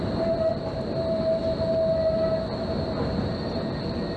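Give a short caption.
Multi-section low-floor tram rolling past through a curve on street track, its wheels squealing with steady high tones over the rumble of the running gear.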